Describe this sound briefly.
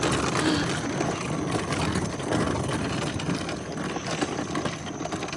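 Rumble of a small ride-on cart's rubber wheels rolling fast over rough asphalt.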